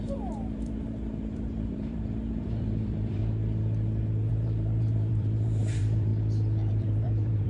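A steady low motor hum with a few steady overtones, growing louder about two and a half seconds in, with a short hiss about five and a half seconds in.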